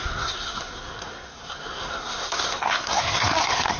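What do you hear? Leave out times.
Leaves and branches rustling and twigs cracking as someone pushes on foot through dense brush, with irregular crunching steps on rubble and dry litter.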